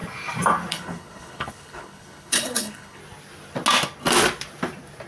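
Stainless-steel lid being fitted onto a metal ice-cream canister: a few light taps, then a sharp metallic clank about halfway through and two louder clanks a little after.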